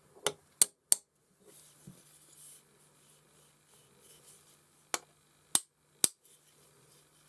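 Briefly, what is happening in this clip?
Scattered sharp clicks and knocks of a wooden Japanese block plane being handled as its steel blade and chip breaker are refitted into the wooden body.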